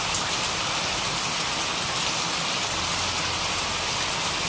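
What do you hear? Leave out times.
Steady rain: an even hiss with a few faint drop ticks scattered through it.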